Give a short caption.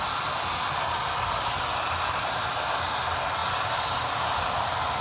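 HO scale model freight train rolling past: a steady whirring rattle of many small metal wheels on the track as a long string of tank cars goes by, gradually getting quieter.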